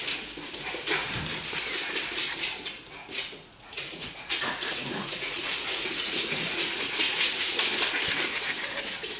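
Small Maltese/Shih-tzu dog running on a hardwood floor, its claws clicking and skittering in a quick, irregular patter that is loudest near the end.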